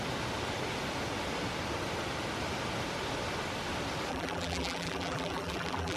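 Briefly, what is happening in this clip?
Aira Force waterfall.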